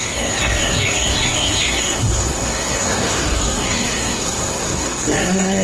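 Outdoor ambience: a steady high-pitched insect drone, with a bird singing a run of quick descending chirps about half a second in. Soft rustling of a cotton t-shirt being unfolded, and a short low hum near the end.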